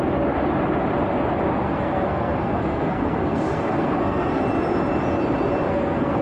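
Jet noise from a Boeing 747-8's four GEnx turbofans as the airliner climbs away after takeoff: a steady, even rumble.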